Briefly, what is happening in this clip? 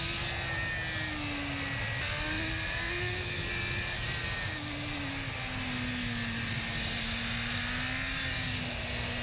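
Sport motorcycle engine running under load.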